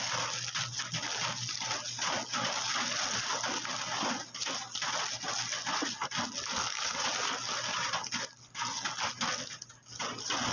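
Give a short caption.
Clear plastic bag and plastic courier pouch crinkling and rustling as hands unwrap a parcel, a dense crackle of many small crunches.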